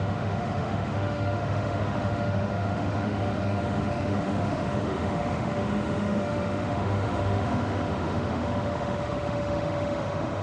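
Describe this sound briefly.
Diesel locomotives of a BNSF freight train, among them SD70MAC 9709, running as they approach and pass, a steady engine drone with a few held tones that grows gradually louder.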